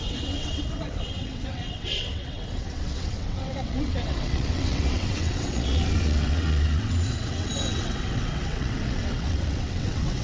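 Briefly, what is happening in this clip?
Busy street ambience: a steady low traffic rumble with passing vehicles, short high tones that come and go, and people's voices in the background.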